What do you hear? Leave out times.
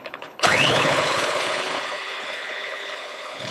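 A few knocks.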